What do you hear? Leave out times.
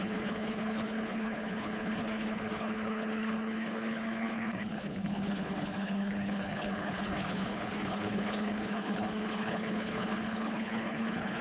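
Rally car engine heard from inside the cabin, running hard at speed with its pitch climbing slowly through each gear and dropping sharply at three upshifts, over a steady rush of tyre and road noise.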